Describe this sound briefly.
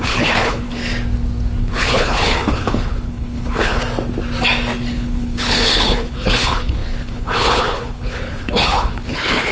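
A man breathing hard.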